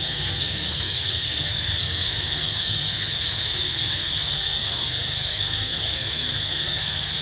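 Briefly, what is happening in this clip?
Steady, high-pitched chorus of insects that does not let up, over a low rumble.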